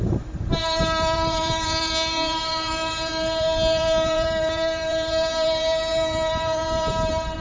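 Locomotive horn sounding one long, steady blast that starts about a second in, holds for some seven seconds and then fades out, over a low rumble.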